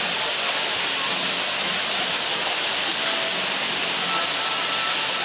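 Fountain's many water jets spraying up and falling back, a steady rushing hiss of water.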